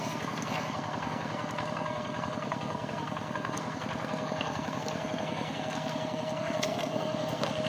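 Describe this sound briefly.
A small engine running steadily with a fast, even pulse.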